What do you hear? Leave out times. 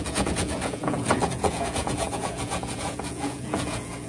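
A garlic clove being grated on a flat stainless-steel hand grater, in repeated quick strokes of the clove across the metal teeth.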